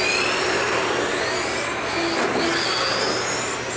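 Several 1/10-scale electric radio-controlled touring cars racing on a carpet track: a pack of high-pitched motor whines rising and falling in pitch as the cars accelerate and slow, over a steady hiss.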